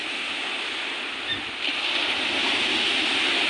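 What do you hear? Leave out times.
Surf breaking and washing up on a sandy beach.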